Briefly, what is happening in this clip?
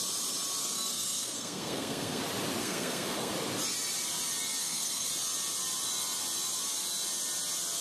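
Granite slab polishing machinery running steadily.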